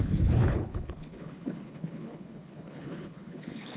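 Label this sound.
camera handling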